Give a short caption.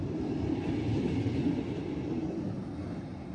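Passenger coaches of an InterCity train rolling past on the track.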